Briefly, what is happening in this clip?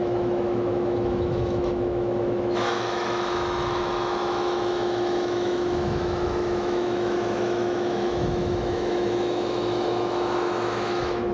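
Conveyor-fed sander running with a steady motor hum while a wooden raised-panel cabinet door is sanded.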